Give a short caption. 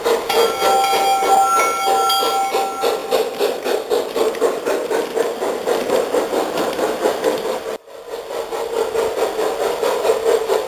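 G scale model steam locomotive and carriages running on garden-scale track, a rapid even clicking rhythm of wheels on the rails and the drive mechanism.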